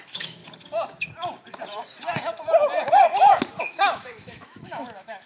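Players' voices calling out and shouting across a basketball court, loudest about two and a half to three and a half seconds in. A few sharp knocks of a basketball bouncing on the court come through between the shouts.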